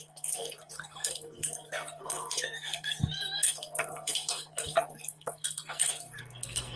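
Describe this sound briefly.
A fork clicks and scrapes in a bowl while raw chicken pieces are mixed with spice powders.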